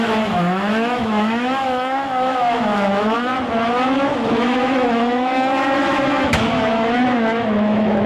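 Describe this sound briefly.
Fiat 131 rally car's four-cylinder engine at high revs as it passes close.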